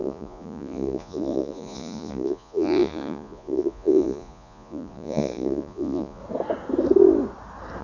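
Domestic pigeons cooing on and off as the flock settles to roost.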